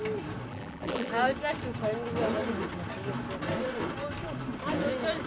Lupane, Zimbabwe - At the borehole…
On the way, we are passing a few homesteads, getting drawn into conversations, and then joined on the way to the borehole, where some other women from the village are already busy pumping... It’s a “heavy borehole” the women say, the water only comes slowly, reluctantly and after much labour of four women pumping…